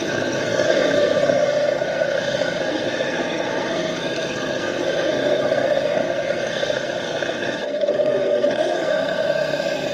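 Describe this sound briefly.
1/16 scale RC Sherman tank running on gravel with a steady, engine-like drone that wavers in pitch as it drives.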